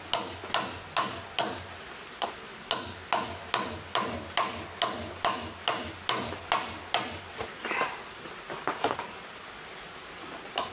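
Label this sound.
hammer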